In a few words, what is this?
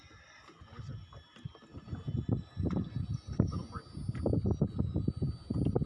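wind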